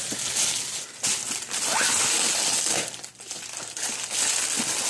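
Plastic packaging wrapper crinkling and rustling as it is handled and crumpled, in irregular bursts that are loudest between about one and two and a half seconds in.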